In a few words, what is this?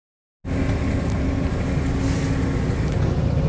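sprayer engine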